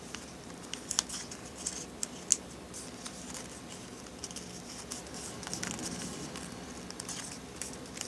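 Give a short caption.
A sheet of origami paper rustling and crinkling as fingers fold and crease it, with scattered sharp ticks as the paper flexes.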